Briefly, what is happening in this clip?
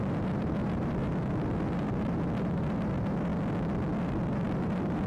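Steady engine and airflow noise heard inside a jet airliner's cabin in flight after takeoff: a constant loud rush with a low hum underneath.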